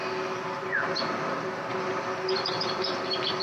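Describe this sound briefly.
Birds calling in the trees.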